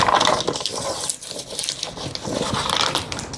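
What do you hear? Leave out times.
Aluminium foil tape being handled and applied.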